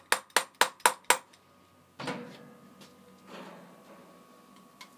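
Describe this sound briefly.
Ratchet mechanism of a crossbow copper tube bender: scattered metallic clicks and knocks as the tool is handled.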